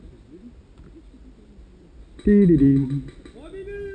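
A man's short vocal exclamation with no clear words, about two and a half seconds in and lasting under a second, followed by a fainter voiced sound near the end. The first half is quiet background.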